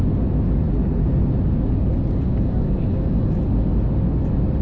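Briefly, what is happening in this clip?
Steady cabin noise of a jet airliner on low final approach, heard from a window seat over the wing.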